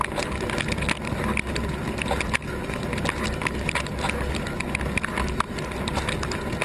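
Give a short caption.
Water jets from a Gorenje GS 53314 W dishwasher's spray arm spraying and splashing over the racks, dishes and tub walls in the wash cycle, heard from inside the tub.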